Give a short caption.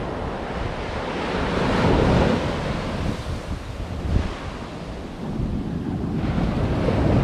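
Ocean surf breaking and washing up the sand, with wind buffeting the microphone.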